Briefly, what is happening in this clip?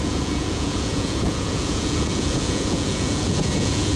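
CSX GE AC4400CW diesel-electric locomotive sounding its multi-tone air horn.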